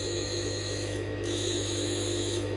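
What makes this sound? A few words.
grinding machine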